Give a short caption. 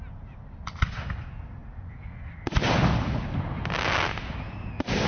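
Aerial firework shells bursting one after another.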